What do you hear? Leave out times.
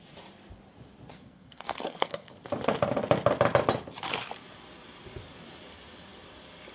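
Baking soda poured from a cardboard box into a glass jar of small rusty steel parts.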